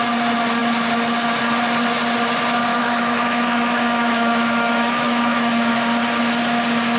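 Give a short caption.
Claas Jaguar 970 forage harvester chopping maize: a steady, even-pitched whine from its spinning cutterhead and blower, running at full work, over the hiss of chopped crop blowing through the spout.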